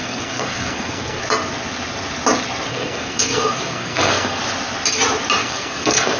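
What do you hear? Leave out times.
Paneer and vegetables sizzling steadily in oil in a kadai, with a metal spatula scraping and knocking against the pan as it is stirred.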